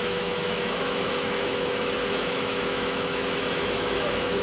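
CNC machining center's spindle running a small end mill through a light finishing cut on a mold block: a steady hiss with a constant whining tone.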